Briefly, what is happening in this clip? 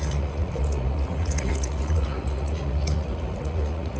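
A person chewing a mouthful of pig's feet and cabbage, with sharp clicks now and then.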